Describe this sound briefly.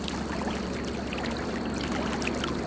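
River water flowing and rushing over a shallow riffle, a steady wash of noise.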